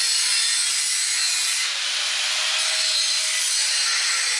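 An angle grinder's abrasive disc cutting through steel exhaust tubing. It makes a continuous, loud, high hiss with a faint whine in it.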